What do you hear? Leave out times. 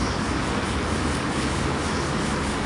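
Steady outdoor background noise: a low rumble under a faint hiss.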